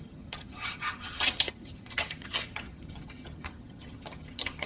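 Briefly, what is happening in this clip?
Thin plastic wrapping crinkling and tearing in short bursts as it is peeled off a cake of panela sugar.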